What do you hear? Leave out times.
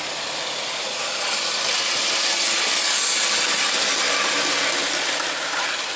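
HO-scale model train rolling along the track, a steady mechanical rattle of wheels on rails.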